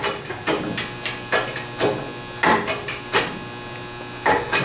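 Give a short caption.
OTC 25-ton hydraulic shop press squeezing a toy figure's body.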